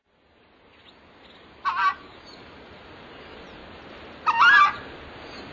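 Southern screamer (chajá) giving two loud calls about two and a half seconds apart, the second a little longer, over a faint steady background.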